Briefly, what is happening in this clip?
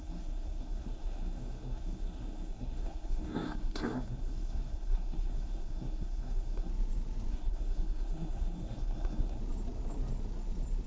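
Inside the cab of an off-road vehicle driving slowly on a rough dirt track: the engine and tyres run with a steady low rumble.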